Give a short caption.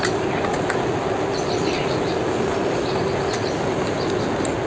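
Scattered light clicks and taps of hand tools and fairing bolts being worked loose from a motorcycle's side panel.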